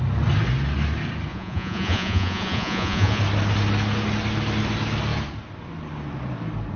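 Hino J08C inline-six diesel engine running loud, with a heavy rushing hiss over its steady low note. The hiss cuts off suddenly about five seconds in, and the engine runs on more quietly.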